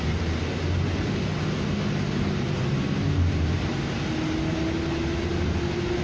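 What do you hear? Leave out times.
Steady engine and road noise inside a 2007 New Flyer D40LFR diesel city bus under way.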